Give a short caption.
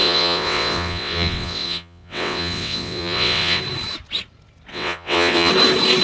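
Ryobi 40V battery-powered yard tool running with a steady high whine over a hiss. It cuts off abruptly a few times.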